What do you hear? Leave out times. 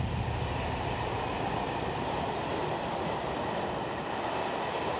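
A Class 56 diesel locomotive approaches hauling a train of box wagons, its engine running steadily.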